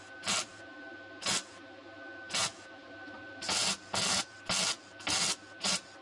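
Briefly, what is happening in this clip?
Welder laying a rapid string of short tack welds into car-body sheet metal.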